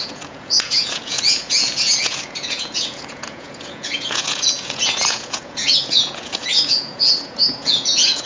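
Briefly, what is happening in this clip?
Rosy-faced lovebird shredding paper with its beak: short, irregular bursts of paper crinkling and tearing with small beak clicks.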